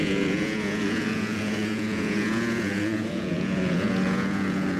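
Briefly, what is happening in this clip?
Several motocross bikes racing, their engines revving up and down over and over as they take a jump, with more than one bike heard at once.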